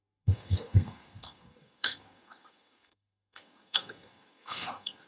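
Close-up eating sounds: sharp clicks and smacks of chewing and mouth noises, in two bursts with a short pause between them.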